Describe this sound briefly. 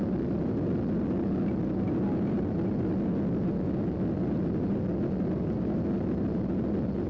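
Steady in-cabin noise of a Boeing 737-800 climbing with flaps up: a low drone from its CFM56-7B turbofan engines under the rush of air past the fuselage, heard from a window seat.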